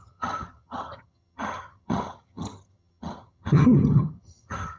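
Short breathy mouth sounds from people eating, coming about twice a second, with a louder voiced sound like a laugh or exclamation about three and a half seconds in.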